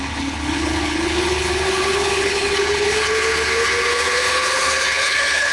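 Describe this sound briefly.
Four Emax Eco 2807 1300 kV brushless motors with propellers on a homemade quad-tiltrotor VTOL spooling up for a vertical takeoff.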